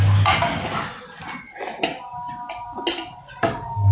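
Metal spoon clinking and scraping against a plate while eating, with one sharp clink about half a second in and lighter taps after it. A steady low hum drops out about a second in and comes back near the end.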